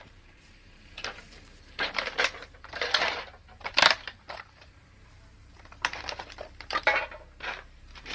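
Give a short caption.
Footsteps crunching over loose broken stone and rubble, with stones clinking and scraping, in an uneven series of crunches.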